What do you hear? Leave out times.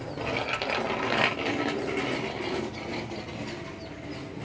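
The steel pressure tank of a Sanyo jet pump being unscrewed by hand.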